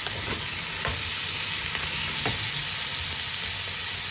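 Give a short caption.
Chicken pieces with onion and ginger sizzling in oil in a nonstick frying pan, stirred with a wooden spoon that taps and scrapes against the pan now and then.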